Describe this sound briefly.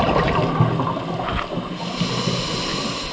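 A scuba diver breathing through a regulator underwater.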